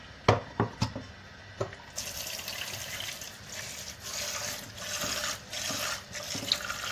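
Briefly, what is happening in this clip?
Rice being rinsed in a rice cooker's inner pot at a sink.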